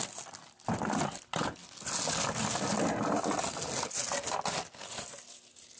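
Clear plastic bag crinkling and rustling as a model locomotive is slid out of it, on and off, with sharp crackles about one and a half seconds in.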